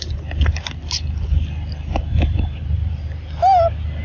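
A young macaque gives one short, high squeal about three and a half seconds in. Scattered small clicks and taps and a low steady rumble run beneath it.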